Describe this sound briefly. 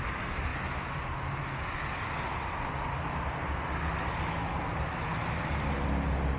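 Steady road traffic from cars passing one after another on a multi-lane road, swelling and fading as each goes by, over a low engine and tyre rumble.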